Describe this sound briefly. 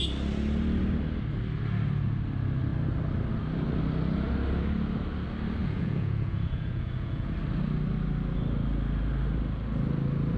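Motorcycle engine running while riding in traffic, its pitch rising and falling with the throttle over steady road noise.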